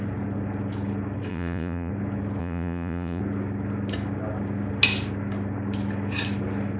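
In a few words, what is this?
cutlery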